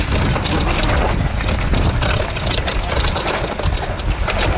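Mountain bike riding down a rough dirt single-track trail: a steady clatter of the bike jolting over the ground with tyre noise and a low rumble.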